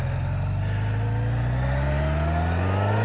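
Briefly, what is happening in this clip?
A 1987 Kawasaki ZL1000's inline four-cylinder engine accelerating away from a stop.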